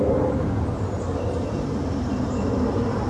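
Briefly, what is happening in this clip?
Steady outdoor background noise with faint, scattered high bird chirps and a few light clicks.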